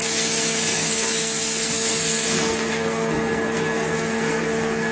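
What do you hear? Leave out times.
Automatic bottle filling and high-pressure-processing line running.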